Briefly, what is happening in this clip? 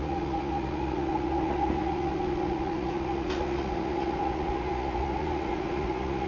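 Seibu 2000 series electric train's traction motors whining over the rumble of the running gear. The motor tone holds a fairly even pitch.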